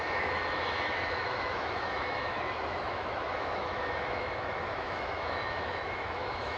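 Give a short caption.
Airliner jet engine idling on the ground, a steady whine over continuous noise. It is the one engine still running after a bird strike shut the other down.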